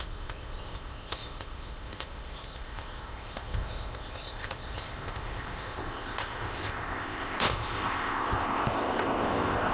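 A hatchet chopping firewood: two sharp strikes a little over a second apart past the middle, then split pieces of wood knocking together as they are gathered up. Scattered small clicks and a rising hiss sit behind.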